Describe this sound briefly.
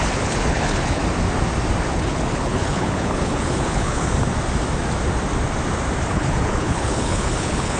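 Wind-driven storm waves on a large lake, breaking and churning in a steady loud rush of surf.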